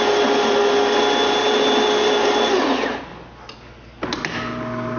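DeLonghi Magnifica's built-in burr grinder running steadily, then winding down with a falling pitch and stopping about three seconds in. After a pause there are a couple of sharp clicks, and a lower steady hum starts as the machine moves into its brew cycle, with pre-brewing.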